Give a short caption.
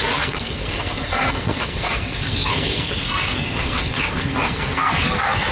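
A pit bull dog making quiet sounds, amid scattered light clicks and knocks.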